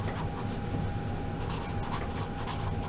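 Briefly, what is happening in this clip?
Felt-tip marker writing on paper: a string of short scratching strokes as letters and a box are drawn, over a steady faint hum.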